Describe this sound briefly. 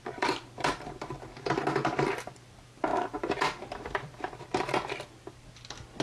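Irregular clicks and knocks from hands handling the plastic shell of a Commodore C2N datasette as it is unscrewed and pulled apart, coming in short clusters with pauses between them.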